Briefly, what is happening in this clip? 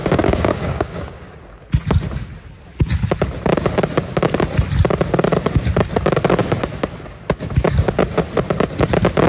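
Aerial firework shells bursting one after another.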